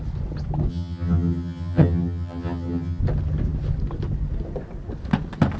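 A boat's engine running steadily at low speed, with scattered knocks and clicks from on board that turn into a quick run of sharp knocks near the end.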